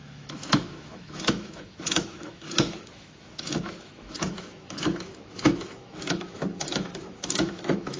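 Doser lever on a Cimbali burr grinder being pulled and released over and over: a mechanical clack about every two-thirds of a second, about a dozen in all, sweeping ground coffee out of the doser chamber. The grinder motor is off.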